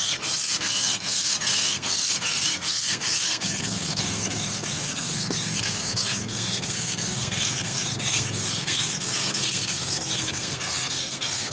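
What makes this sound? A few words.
sanding cloth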